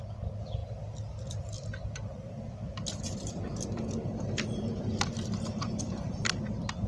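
Scattered small clicks and rattles from a Barra 1866 lever-action BB gun being tilted and worked while its BBs fail to roll into the feed port, after a single sharp click at the very start. A steady low rumble runs underneath.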